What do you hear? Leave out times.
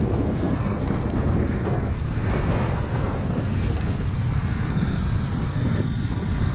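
Steady wind noise on the microphone of a moving Royal Enfield Classic 500, with the bike's single-cylinder engine running underneath and tyres on a wet road.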